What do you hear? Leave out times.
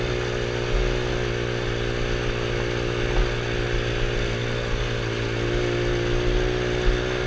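The 110cc quad's small single-cylinder engine runs at a steady speed under throttle.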